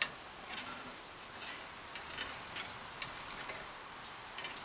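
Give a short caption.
Wire-mesh exercise wheel turning slowly under a baby opossum, with scattered faint clicks and a few short high squeaks from the wheel and its claws on the wire.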